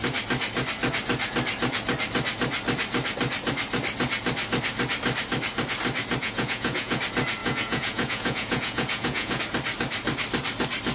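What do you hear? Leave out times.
Mechanical power hammer running, its ram striking in a fast, even rhythm.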